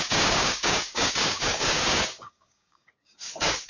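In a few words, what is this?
air blow gun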